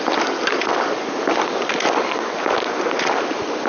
Walking on the road to a trailhead with a few other people. Recorded on Zoom H4 with binaural mics attached to my sunglasses.